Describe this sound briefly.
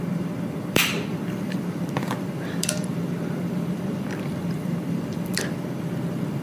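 Sharp clicks and taps of small cosmetic items and their packaging being handled and set down.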